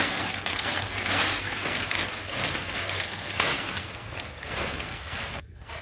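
Plastic sheeting crinkling and rustling as a wrapped suspension K-frame is unwrapped by hand, dying down about a second before the end.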